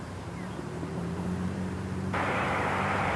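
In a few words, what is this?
diesel locomotive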